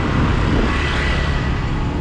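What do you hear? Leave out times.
Road traffic running steadily along the street.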